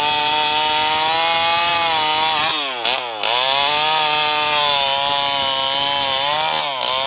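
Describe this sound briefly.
New West 588 two-stroke chainsaw run without a muffler.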